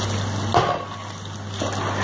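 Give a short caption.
A spoon stirring a thick, crumbly mass of crushed biscuits and milk powder in a stainless steel pot: soft scraping and squishing, with four sharp clinks of the spoon against the pot.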